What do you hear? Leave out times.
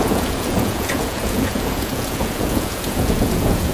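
Steady rain falling.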